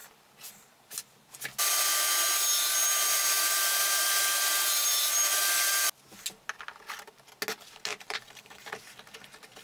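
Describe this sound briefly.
Table saw running and cutting wood on a crosscut sled.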